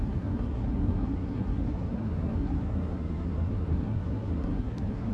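Steady low road and engine rumble inside the cabin of a moving SUV.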